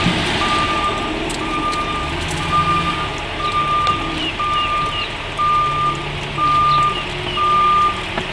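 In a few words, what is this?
snowplow truck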